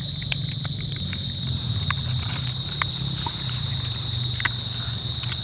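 Steady high-pitched chirring of night insects, with a low steady hum beneath and a few faint clicks from hands working a net crab trap.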